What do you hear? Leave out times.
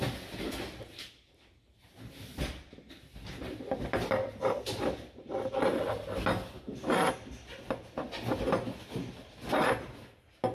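Metal CFM56-3 stage 6 compressor vane sector being handled on a table top: irregular knocks, clinks and scraping as it is turned over and set down.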